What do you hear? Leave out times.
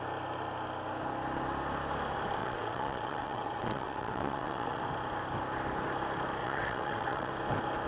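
A 2018 Yamaha Kodiak 450 ATV's single-cylinder engine runs at a steady speed while the quad is ridden along a sandy wash, with scattered knocks and rattles from the rough ground.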